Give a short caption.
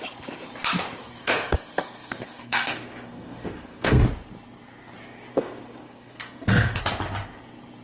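Toy pistol firing a string of sharp clicks and pops at uneven intervals.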